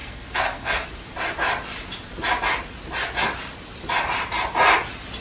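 Felt-tip marker drawing short strokes on paper: a series of brief scratchy squeaks, one or two a second at uneven spacing, some in quick pairs.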